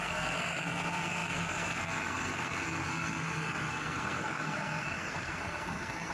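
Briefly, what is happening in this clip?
Diesel engine of a loaded Isuzu Elf dump truck running steadily as the truck drives slowly on a dirt track, starting suddenly after a brief dropout and fading gradually.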